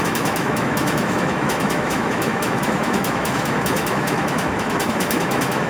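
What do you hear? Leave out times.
Steady room noise with a rapid, irregular clicking running through it.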